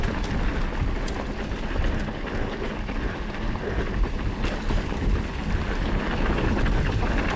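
Mountain bike riding downhill on a dirt trail, heard through a point-of-view action camera: a steady rush of wind and rolling rumble over the microphone, with rapid scattered clicks and rattles from the bike over the rough ground.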